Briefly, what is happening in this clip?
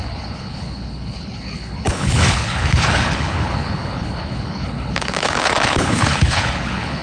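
Fireworks shells bursting overhead.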